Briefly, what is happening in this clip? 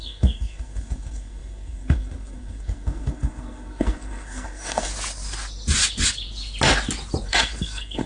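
Hands pressing and stretching pizza dough on a floured countertop: soft pats and rubbing with scattered sharp taps against the counter. Faint bird chirps come in a few times in the background.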